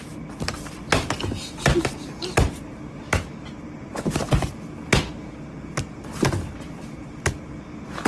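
More than a dozen sharp taps and slaps of a hand on a stack of paper notebooks, at an uneven pace, over a faint steady hum.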